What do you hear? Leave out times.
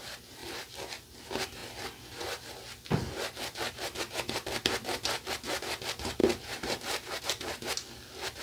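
Two-band badger shaving brush (Yaqi Robin 24mm) scrubbing soap lather onto two days' stubble, the bristles rubbing in rapid, rhythmic back-and-forth strokes.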